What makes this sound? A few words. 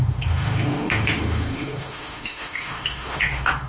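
frying oil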